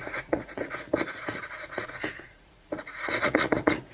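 Pen writing on paper: faint, short scratching strokes, with a brief pause a little past the middle before the writing picks up again.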